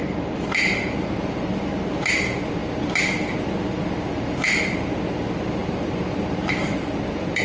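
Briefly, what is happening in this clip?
Kitchen knife blade striking a ceramic plate again and again as green bell pepper is diced on it.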